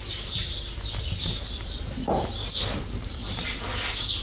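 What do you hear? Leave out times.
Small birds chirping, many short high chirps in quick succession, with a few faint knocks.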